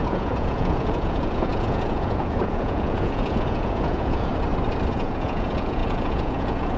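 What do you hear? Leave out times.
Diesel locomotive with a Sulzer engine hauling a rake of coaches past, the engine running and the wheels clattering over the rail joints.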